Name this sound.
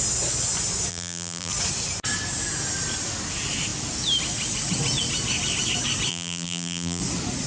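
outdoor ambience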